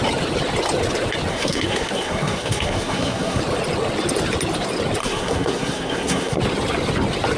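A handful of short, light clicks and taps of metal parts being handled on the aluminium platen of a hot-stamping and die-cutting press, over a steady background hiss.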